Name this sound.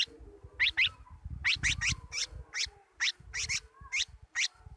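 bulbul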